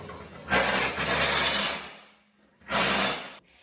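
A steel 42-inch lawn tractor mower deck dragged out across a concrete floor, scraping in two pulls: a longer one starting under a second in and a shorter one about three seconds in.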